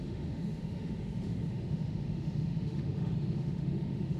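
Steady cabin noise inside an Airbus A321 taxiing on the ground: engines at idle and cabin air give a low, even hum with a few faint steady tones above it.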